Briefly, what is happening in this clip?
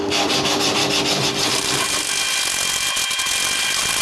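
Wooden knife handle being hand-sanded with a sanding stick.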